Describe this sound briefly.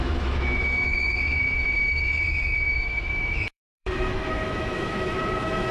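A train running through with a steady low rumble and drawn-out high-pitched squealing tones.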